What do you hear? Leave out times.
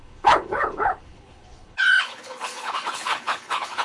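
A run of separate animal calls.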